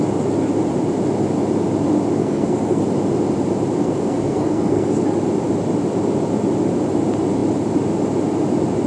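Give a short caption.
Steady cabin noise inside a CRJ-700 regional jet in flight: the rear-mounted GE CF34 turbofans and the airflow over the fuselage make an even, unbroken low rush.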